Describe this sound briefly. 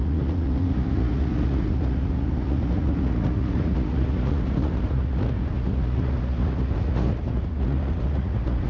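BMW R 1250 GS Adventure boxer-twin motorcycle engine pulling hard under acceleration.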